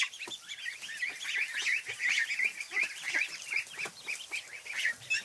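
A crowd of ducklings and goslings peeping: many short, high chirps overlapping in a steady chorus.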